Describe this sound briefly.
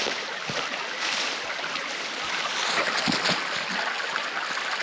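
Footsteps crunching through dry grass and brush, with a few sharper snaps of twigs, over a steady outdoor rush.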